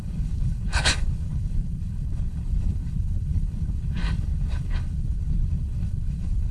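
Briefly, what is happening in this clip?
A steady low rumble.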